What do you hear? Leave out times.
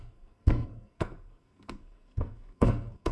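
Plastic LEGO bricks being pressed and knocked together with a fist against a tabletop.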